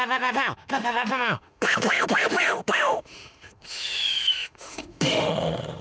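A man imitating machine-gun fire with his voice: several bursts of rapid rat-a-tat pulses, about ten a second. Then a thin high tone about three and a half seconds in, and a short rough burst near the end.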